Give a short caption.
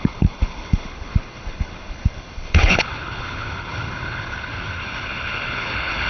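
A quick run of knocks and taps from handling fishing tackle.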